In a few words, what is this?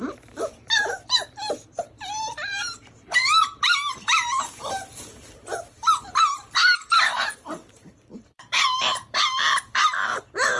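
puppy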